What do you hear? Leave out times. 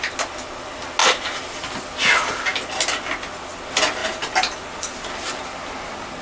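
Irregular clicks, snaps and rustles of plastic power connectors and cables being unplugged and pulled out inside a Dell Dimension 9200 desktop case while its old power supply is removed.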